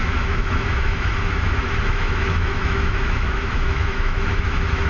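Heavy wind rush on the microphone of a Honda motorcycle riding at freeway speed, with the engine and tyre rumble droning low and steady underneath.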